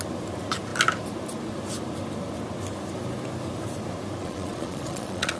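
Scissors snipping through folded paper, a few short crisp snips about half a second in, then a quick run of light clicks and rustles near the end as the paper and scissors are handled on a cardboard tabletop, over a steady faint background hiss.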